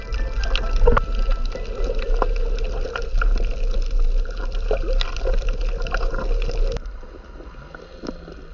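Underwater sound through a GoPro's housing over a coral reef: a muffled low rumble of water with scattered sharp clicks and crackles. About seven seconds in it cuts abruptly to a quieter stretch.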